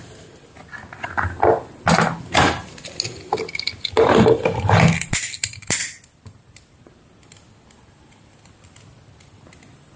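Clattering, rustling and clicking of small tools and plastic parts handled on a workbench. A sharp click about five and a half seconds in fits a pocket lighter being struck and lit.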